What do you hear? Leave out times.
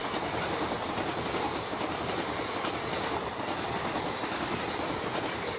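A WDG3A ALCO diesel locomotive sounds its air horn in several loud blasts.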